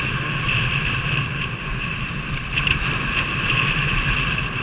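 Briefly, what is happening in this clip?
Wind rushing over a moving action camera's microphone and skis hissing over packed snow during a downhill ski run, with a steady whine running through the noise.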